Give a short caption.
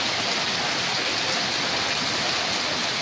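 Heavy monsoon downpour: rain pouring steadily onto a road and roofs in an even, unbroken hiss.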